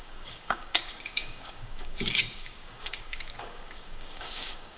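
Light clicks and taps in the first half, then about three short hisses of silicone spray from an aerosol can in the second half, lubricating under the rubber boot of a brake caliper piston.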